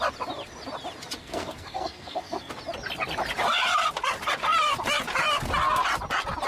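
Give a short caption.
Chickens clucking, with loud bursts of calls several times over a steady high chirping, and a couple of low thumps.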